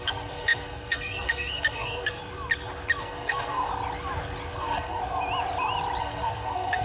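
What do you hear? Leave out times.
Several birds calling together at once.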